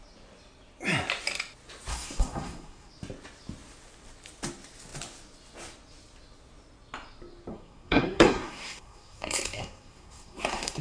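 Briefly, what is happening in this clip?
Hand socket ratchet clicking in several quick runs, with clinks of metal, as the bolts holding a tractor front wheel rim to its hub are tightened.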